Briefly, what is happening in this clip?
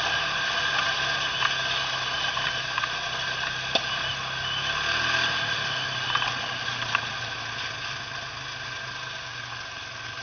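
Quad bike (ATV) engine running faintly under a steady hiss, its pitch shifting a few times as the throttle changes on a rough muddy trail. A few light knocks come through as the quad goes over bumps.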